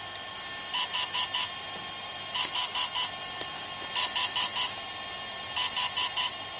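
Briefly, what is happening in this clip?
DJI Phantom 3 quadcopter beeping while it installs a battery firmware update.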